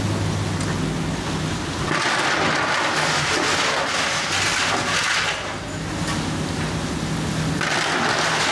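Excavator engine running steadily underneath, with two long stretches of crunching and clattering, about one and a half seconds in and again near the end, as the bucket breaks down through corrugated roofing and its frame.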